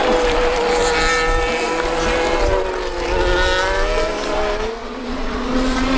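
Formula 1 cars' 1.6-litre turbocharged V6 hybrid engines running on the circuit, several engine notes overlapping and sliding down and up in pitch as the cars pass.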